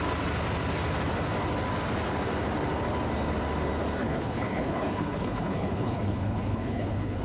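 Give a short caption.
Class 60 diesel locomotive hauling loaded stone wagons: its eight-cylinder diesel engine drones low under the rumble of the wagons, with steady high-pitched wheel squeal from the curves.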